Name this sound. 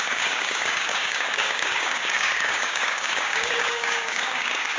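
applause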